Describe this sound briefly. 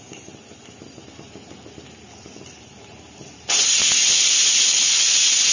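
Stovetop pressure cooker letting off its whistle.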